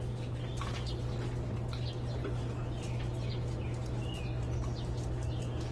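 Outdoor yard ambience: a steady low hum under scattered light clicks and taps, with a few faint bird chirps.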